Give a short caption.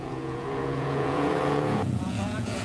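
A race-tuned Yamaha F1ZR two-stroke motorcycle being ridden hard around the circuit. The engine pitch climbs through each gear and drops at the shifts and corners, over and over.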